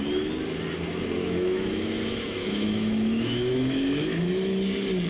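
A diesel pickup truck's engine running hard under load while it pulls a weighted sled, its pitch stepping up and down as the revs change. A faint high whine rises above it.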